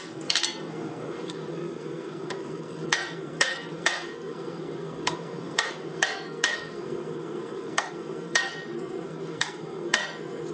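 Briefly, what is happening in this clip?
Forging hammer striking red-hot 5160 steel on an anvil.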